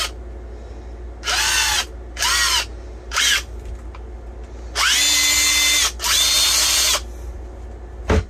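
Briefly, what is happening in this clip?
Snap-on CT761A 14.4-volt 3/8-inch cordless impact wrench run unloaded in about eleven short trigger bursts of varying length. Its motor and gears whine as they spin up and wind down.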